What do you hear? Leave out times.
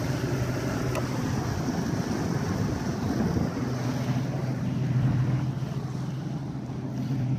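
Yamaha 150 hp OX66 two-stroke outboard running steadily, with wind and water noise over it.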